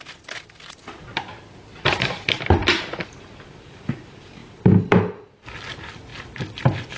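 Kitchen prep sounds: cabbage being shredded into a stainless steel bowl in a run of crisp strokes, then a wooden spoon stirring the shredded cabbage, with two sharp knocks against the bowl about four and a half seconds in.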